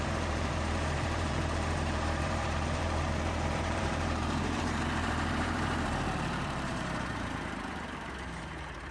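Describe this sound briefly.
Ford compact tractor engine running steadily as the tractor is driven across grass.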